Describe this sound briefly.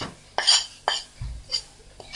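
Metal spoon clinking and scraping against a ceramic plate and a steel mixing bowl as flour is pushed off the plate into the bowl.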